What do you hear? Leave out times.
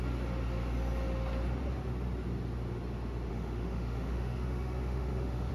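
2007 Hitachi ZX135US tracked excavator's diesel engine running steadily while the boom and arm are moved on the hydraulics.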